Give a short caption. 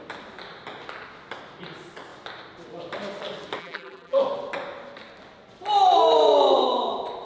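Table tennis rally: the ball clicks again and again off the paddles and the table. Players' shouts come between the hits.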